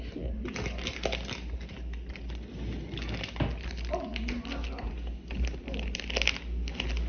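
A chocolate-bar wrapper crinkling faintly in many small, irregular crackles, with handling noise close to the phone's microphone.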